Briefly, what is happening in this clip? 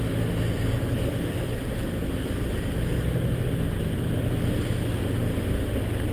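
Steady engine drone: a low even hum under a dense rumbling noise.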